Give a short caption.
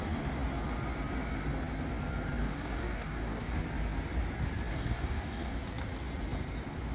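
Red KVB light-rail train pulling away from the stop, a steady rumble with faint rising electric whines as it gets under way.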